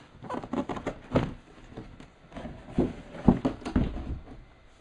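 Cardboard box and plastic-bagged model-kit parts being handled: two clusters of knocks and clatter, one about half a second in and another around three seconds in.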